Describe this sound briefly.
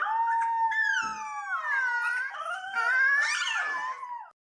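A husky-type puppy howling: a string of long, high, wavering howls with short breaks between them.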